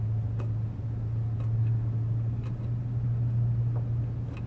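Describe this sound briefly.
Snap ring pliers clicking and scraping on the metal reverse assembly of a go-kart as a snap ring is worked back over the groove that holds the reverse cable's ball in its socket.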